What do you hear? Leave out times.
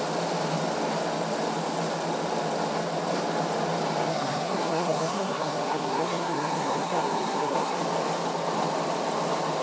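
Diesel injection-pump calibration test bench running steadily, driving an Isuzu 4JB1 injection pump.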